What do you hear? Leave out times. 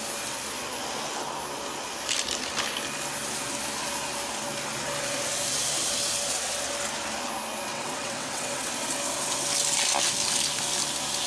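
Dyson vacuum cleaner running steadily with a constant motor whine as it is pushed over carpet. Debris clatters and rattles up into it in several spells.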